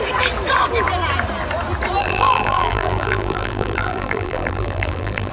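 Futsal players calling and shouting to one another during play, with running footsteps and sharp knocks of the ball, over a steady low rumble.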